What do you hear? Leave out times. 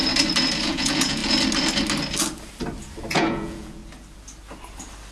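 Metal handling and adjustment noises from a lathe's quick-change tool post and knurling tool holder as the knurling tool is set to centre height.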